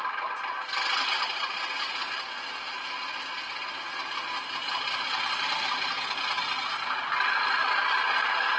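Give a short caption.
Model-railway DCC sound decoder (LokSound v5 Class 37 sound) playing a Class 37 diesel engine through the model's small speaker.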